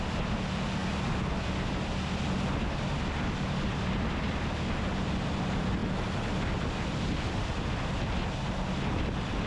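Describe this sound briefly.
Saen Saep canal express boat under way: its diesel engine running at a steady pitch, with water rushing past the hull and wind buffeting the microphone.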